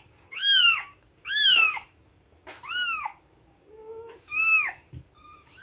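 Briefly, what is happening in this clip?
Two-week-old kittens mewing.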